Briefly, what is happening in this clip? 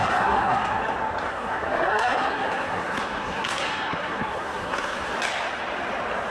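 Ice hockey game in an indoor rink: sticks and the puck clacking and knocking against the boards, with voices calling out, all echoing in the arena.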